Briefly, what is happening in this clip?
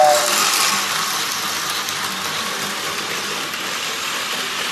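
Tyco horn-whistle accessory for an HO scale train set sounding a two-note horn.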